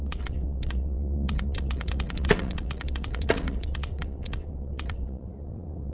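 Fingers clicking and tapping on a desktop PC tower case: a quick, irregular run of sharp clicks, densest mid-way, with two louder clicks about two and three seconds in, over a steady low hum.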